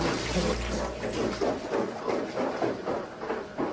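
A man running and panting, heard through a hissy camcorder microphone. The sound is a noisy rush with a quick rhythmic pattern of about four strokes a second, plus a low rumble at first, and it fades near the end.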